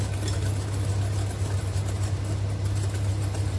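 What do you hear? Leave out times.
Wire whisk beating a runny egg-and-oil batter in a glass bowl.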